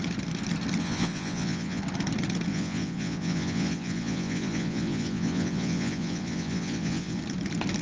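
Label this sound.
motorcycle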